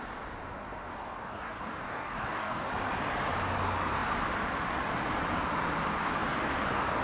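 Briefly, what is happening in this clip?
Road traffic noise of a car and a heavy truck driving past.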